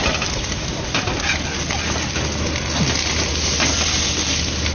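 Kimchi pancakes sizzling in oil in a nonstick pan, with a metal slotted spatula scraping and tapping against the pan as it presses and turns them. The sizzle cuts off abruptly just before the end.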